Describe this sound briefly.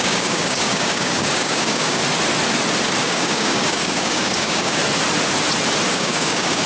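Steady rushing of river water, an even hiss that neither rises nor falls. A few faint, short, high ticks sound over it.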